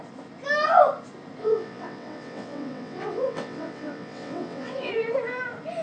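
Young children's high-pitched shouts and cries as they play-wrestle, loudest at the start and about a second in, with a single sharp knock about halfway through.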